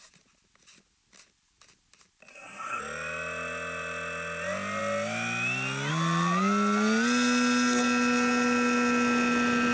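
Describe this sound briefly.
Skywalker FPV plane's electric motor and propeller, heard aboard: a few faint knocks.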